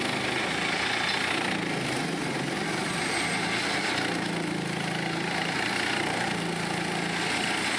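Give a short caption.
Engine-driven wood chipper running steadily, its infeed rollers pulling branches into the chipping drum.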